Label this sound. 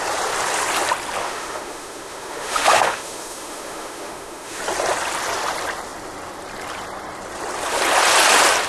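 ocean waves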